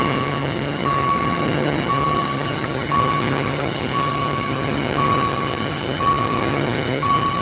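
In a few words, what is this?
level crossing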